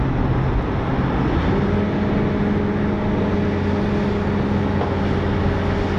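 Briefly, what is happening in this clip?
Heavy diesel machinery running with a steady droning hum.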